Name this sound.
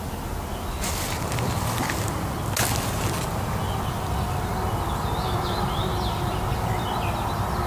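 campfire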